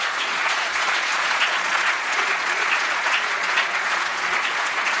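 Audience applauding, a steady, even clapping that holds without fading.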